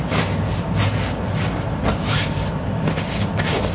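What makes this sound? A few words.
paper sheet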